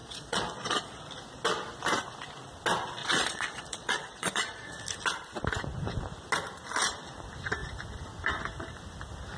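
A hand digging tool striking packed dirt: about a dozen sharp chopping blows, often in quick pairs, roughly one every half second to second.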